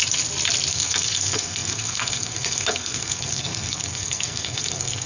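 Raw minced-meat kebabs sizzling in shallow oil on a flat tawa, a steady hiss, with a few sharp clicks as a metal spoon nudges them across the pan. The sound cuts off suddenly just before the end.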